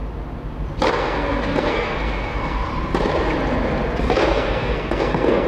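Tennis ball struck by rackets in a rally on an indoor clay court: a sharp serve about half a second in, then returns and volleys every second or two. Each hit echoes around the domed hall.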